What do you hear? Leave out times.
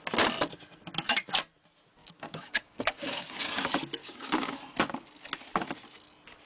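Handling noise on the wooden base and cover of an antique sewing machine.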